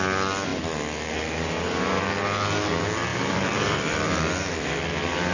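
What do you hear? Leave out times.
Several small racing motorcycles' engines revving, their pitch rising and falling over and over as they take a corner and pass.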